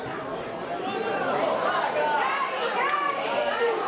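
Spectators' voices close to the microphone: overlapping chatter and calls, growing louder about a second in.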